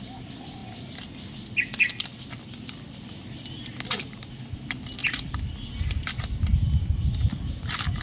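Plastic snack wrapper crinkling and crackling in sharp scattered clicks as a macaque bites and pulls at it, with a few short bird chirps. A low rumble grows louder from about five and a half seconds in.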